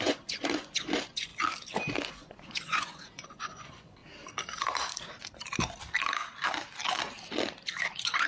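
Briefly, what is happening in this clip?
A person biting and chewing hard ice: a fast, irregular run of sharp crunches and cracks, with a brief pause late on.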